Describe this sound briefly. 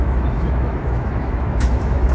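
Steady outdoor background noise with a heavy low rumble and a few faint clicks.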